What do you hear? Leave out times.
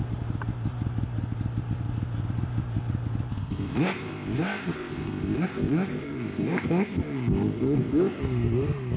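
Polaris snowmobile engine idling steadily.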